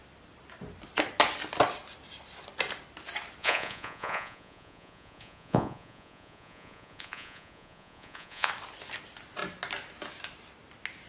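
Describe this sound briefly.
A deck of fortune-telling cards being shuffled and handled, in several bursts of rapid flicking and rustling with quiet pauses between them.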